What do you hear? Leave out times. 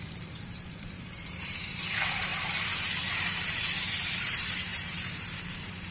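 Foxtail millet and green gram dosa batter sizzling on a hot dosa tawa.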